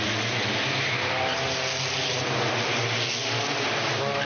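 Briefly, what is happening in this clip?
Hatchback race cars drifting on an indoor circuit: engines revving up and down with tyres squealing and skidding, echoing in the hall.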